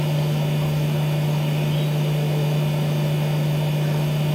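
Steady low electrical hum at one pitch, with faint hiss behind it.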